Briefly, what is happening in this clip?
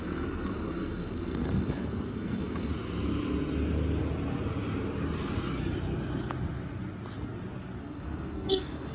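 Street traffic: a small garbage truck's engine running and pulling away, with motor scooters passing close by.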